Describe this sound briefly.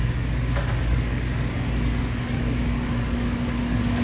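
Steady hum of a grocery store's refrigeration and ventilation machinery: one constant low tone over a low rumble and an even air hiss.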